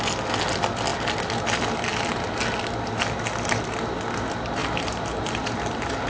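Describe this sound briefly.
A small clear plastic packet crinkling and rustling as fingers work it open, with many small crackles and clicks throughout.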